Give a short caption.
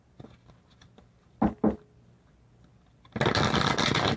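A deck of tarot cards being shuffled by hand.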